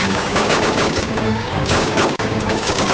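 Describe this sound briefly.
Heavy battle gunfire from rifles, with many shots overlapping in a continuous, dense rattle.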